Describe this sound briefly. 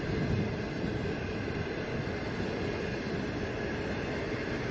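Green 25B-type hard-seat passenger coaches rolling past at speed, with a steady running noise of wheels on the rails.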